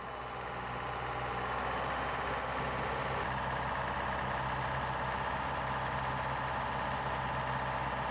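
Heavy engine of a mobile crane running steadily as the crane works. It fades in at the start, with one small knock shortly after.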